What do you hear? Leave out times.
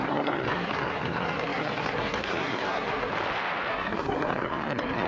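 Steady wind buffeting the microphone aboard a boat moving across the lake, a loud continuous rushing noise.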